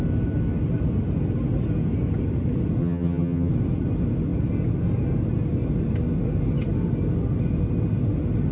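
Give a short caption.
Steady low rumble of a Boeing 737-800's CFM56-7B engines and rushing airflow, heard from inside the passenger cabin over the wing during the descent to land.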